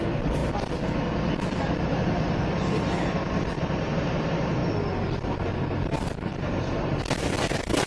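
Wright Pulsar single-deck bus heard from inside the saloon while under way: a steady engine drone with scattered rattles and knocks from the body. The engine note drops about halfway through, and there is a louder, harsh noisy burst lasting about a second near the end.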